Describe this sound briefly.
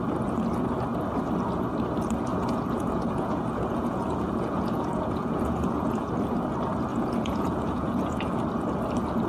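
GE dishwasher washing: water spraying and sloshing steadily around the tub.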